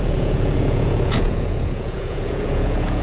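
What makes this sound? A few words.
truck engine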